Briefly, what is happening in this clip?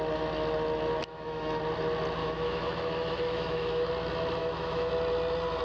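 Liquid manure tanker truck running steadily while spreading, its engine rumble under a steady two-toned whine.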